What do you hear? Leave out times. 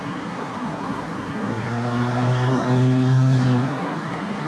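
City street traffic: steady road noise.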